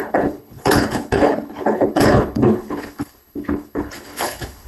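Small metal shower-tap fittings knocking, clicking and scraping as they are handled and fitted onto the tap spindle at the wall: a string of short, irregular knocks.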